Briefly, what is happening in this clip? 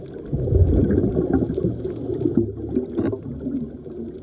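Underwater sound of a scuba diver breathing through a regulator.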